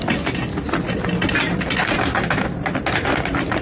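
Fingers patting and pressing oiled dough flat in a steel plate: quick, irregular light taps and clicks.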